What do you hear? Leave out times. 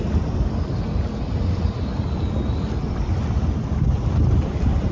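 Strong wind buffeting the microphone in gusts: a fluctuating low rumble.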